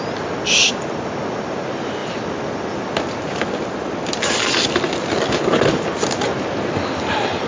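Cardboard boxes being handled and opened: scuffs and rustles of cardboard flaps, a brief hiss about half a second in, and a sharp knock about five and a half seconds in.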